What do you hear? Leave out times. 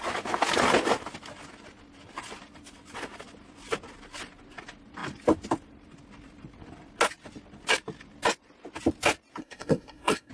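Hand staple gun firing staples through a plastic tarp into wooden decking boards.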